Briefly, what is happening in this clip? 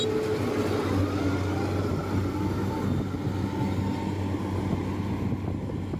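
Kubota DC-70 rice combine harvester running steadily under load while cutting and threshing.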